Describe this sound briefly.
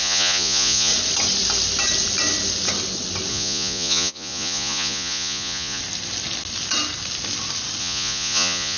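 Onions, potatoes and okra frying in hot oil in a stainless steel kadai: a steady sizzle with clicks and scrapes of a spatula stirring against the pan. The sizzle changes abruptly between louder and quieter stretches several times.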